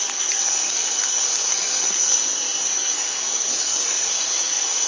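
Jet aircraft engines running steadily on an airport apron: a high-pitched whine over a rushing hiss.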